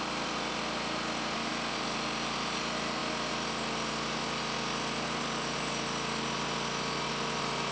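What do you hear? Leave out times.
Timberking 1220 portable bandsaw mill running under load, its gas engine driving the band blade through a red oak cant to take a 1/16-inch-thin sheet off the top.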